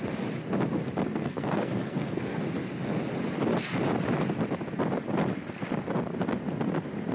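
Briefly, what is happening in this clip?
Strong, gusty wind buffeting the microphone, with waves breaking and splashing over a low jetty at the water's edge.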